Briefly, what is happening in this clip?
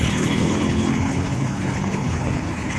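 Road traffic.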